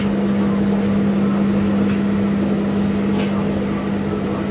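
A steady low machine hum over a faint hiss, with a faint click about three seconds in.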